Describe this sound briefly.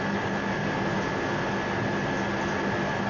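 Steady mechanical hum with a constant high-pitched whine running through it, like a fan or air-conditioning unit.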